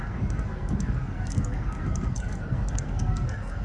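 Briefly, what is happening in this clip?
A large mixed flock of snow geese and Canada geese calling, a continuous chorus of many overlapping honks.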